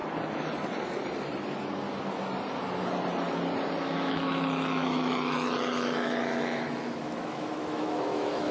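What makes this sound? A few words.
race truck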